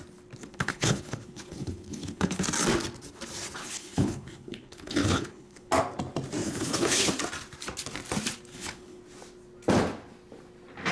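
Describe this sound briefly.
A cardboard shipping case being unpacked by hand: irregular tearing, rustling and scraping of cardboard and packing tape, with thunks as boxes of trading cards are lifted out and set down on the table. A faint steady hum runs underneath.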